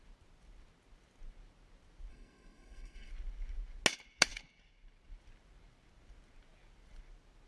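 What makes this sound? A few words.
shotgun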